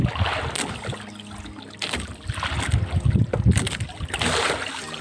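Waves slapping and splashing against the hull of a small outrigger boat at sea, with wind buffeting the microphone in repeated surges.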